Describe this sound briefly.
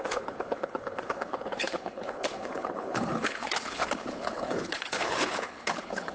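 Skateboard wheels rolling over stone paving slabs with a steady rumble, broken again and again by sharp clacks and knocks of the board.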